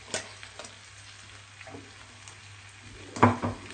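Spiced pickle mixture sizzling faintly in a hot steel kadhai, with a few light clicks and one loud metal clack of a steel ladle against the pan about three and a half seconds in.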